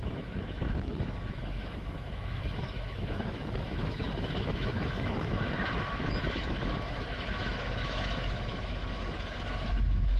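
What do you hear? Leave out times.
TasRail diesel-electric locomotives TR13 and DQ 2009 working hard up a grade with a log train, their engines growing steadily louder as they approach.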